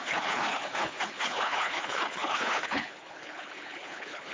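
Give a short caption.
Water sloshing and splashing in a plastic gold pan as it is worked in a shallow creek, with many short splashes.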